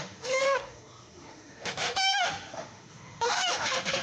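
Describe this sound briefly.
White domestic geese honking over and over, a long series of loud calls that sometimes overlap.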